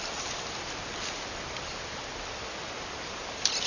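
Hands digging and rummaging in loose soil around a clump of tubers: faint rustling over a steady outdoor hiss, with a brief louder scratchy rustle near the end.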